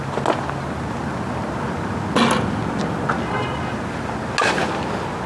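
Softballs smacking into a leather fielder's glove: three sharp pops about two seconds apart, the last the loudest.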